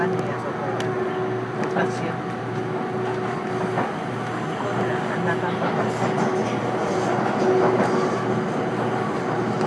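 Inside a JR 373-series electric limited express train running along the line: steady running noise from wheels on rail, with a constant hum and a few light clicks.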